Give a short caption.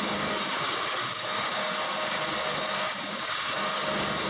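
A service truck's Caterpillar 3126 diesel engine running steadily, with a steady high whine on top, while the Maintainer hydraulic crane on its bed slews around.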